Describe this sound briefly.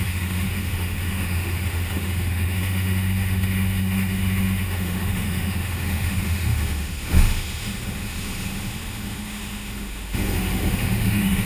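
1989 Sea Swirl Tahoe's engine running steadily under way, heard on board with wind and water noise.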